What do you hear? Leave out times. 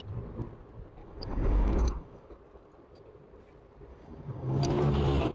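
Light metallic clicks and taps of gearbox shafts and gears being seated into a motorcycle engine's aluminium crankcase.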